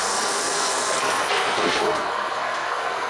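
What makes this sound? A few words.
train air system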